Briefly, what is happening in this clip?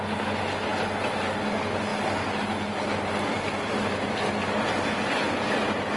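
Freight train rolling steadily across a railway bridge: a continuous rumble of wheels on rail with a clickety-clack from the rail joints.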